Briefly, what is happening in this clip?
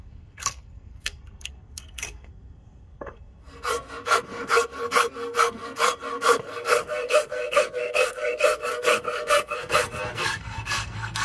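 Handsaw cutting a palm-wood axe-handle blank clamped in a vise: runs of quick back-and-forth strokes with short pauses between.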